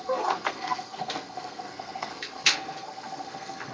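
Young silkie chickens giving soft clucks and peeps, mostly in the first second, with scattered light clicks and one sharper click about two and a half seconds in, over a steady faint tone.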